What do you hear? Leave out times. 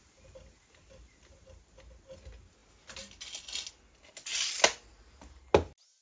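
Handling of a 16 mm square steel tube clamped in a bench vise while it is measured with a tape measure: a faint light rattle.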